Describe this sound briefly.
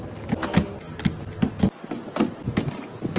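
Small cardboard Pocky boxes knocked, tapped and set down one after another in a metal wire basket, making many short clicks and knocks.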